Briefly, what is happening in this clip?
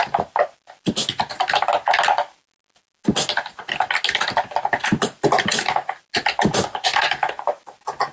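Typing on a typewriter-style keyboard with round keycaps.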